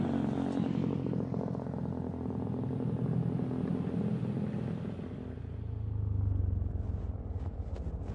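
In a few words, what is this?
motor scooter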